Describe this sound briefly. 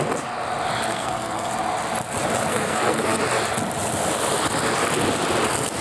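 Vacuum cleaner running with its nozzle pushed into a pile of beads, pebbles, foam bits and coins on carpet. A steady motor whine runs under debris rattling up the nozzle, and the pitch dips and rises again and again.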